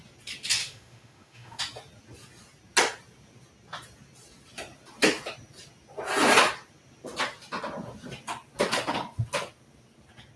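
Household objects being handled and set down while tidying a room: irregular knocks, clicks and light clatter, with a longer rustling swish about six seconds in.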